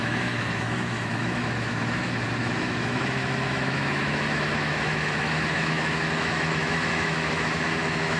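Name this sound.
snowmobile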